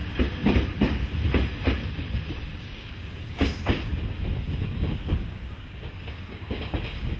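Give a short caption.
KiHa 40 diesel railcar running slowly out of a station, heard from on board: a steady low rumble.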